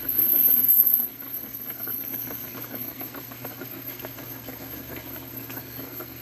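Metal lathe running with its spindle turning a metal workpiece; a cut finishes about half a second in, then the machine runs on with a steady hum.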